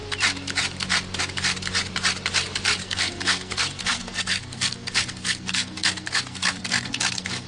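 Knife blade scraping birch bark in quick repeated strokes, about five a second, raising fine bark shavings as tinder for lighting a fire.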